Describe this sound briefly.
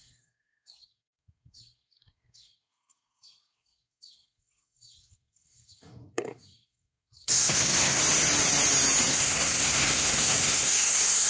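A few faint ticks.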